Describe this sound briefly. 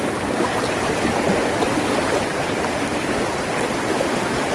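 Mountain stream running over bare rock slabs and spilling into a pool in small cascades: a steady, even rush of flowing water.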